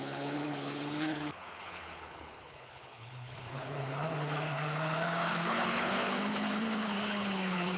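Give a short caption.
Rally car engines driven hard in a string of short clips: each engine revs up and drops with gear changes and lifts, its pitch rising and falling. The sound cuts abruptly from one car to the next several times.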